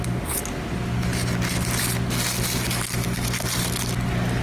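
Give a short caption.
Plastic bag crinkling as caustic soda (lye) flakes are shaken out of it into a glass of water, with many small irregular ticks and rustles.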